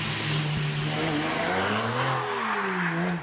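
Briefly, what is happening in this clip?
Sports car engines, among them a Porsche 911, revving hard on a race track, their pitch climbing and dropping with throttle and gear changes.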